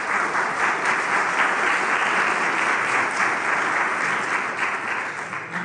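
Audience applauding, a dense patter of many hands clapping that starts suddenly and dies away over the last second.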